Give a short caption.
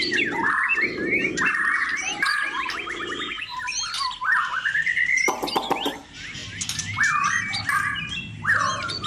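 Several white-rumped shamas (murai batu) singing at once: dense, overlapping whistled phrases with rapid trills and sliding notes, broken by harsh, rasping calls.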